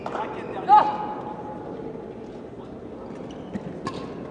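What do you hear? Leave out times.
Badminton racket strikes on a shuttlecock in a quiet sports hall: a few light clicks.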